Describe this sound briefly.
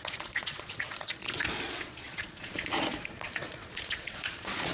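Three four-week-old puppies eating soft wet puppy food from plates: faint, irregular wet smacking and chewing, with a few louder knocks.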